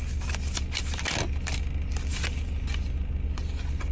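Tarot cards being handled and drawn from a deck: a run of light clicks and rustles with one sharper snap about a second in. Under it is a steady low hum in the car cabin.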